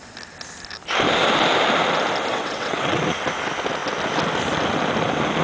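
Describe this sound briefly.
Live-steam 16mm-scale De Winton locomotive.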